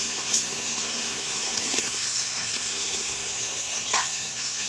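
Tomato puree and spice masala sizzling steadily as it fries in oil in a kadai, with two short clicks, one about half a second in and one about four seconds in.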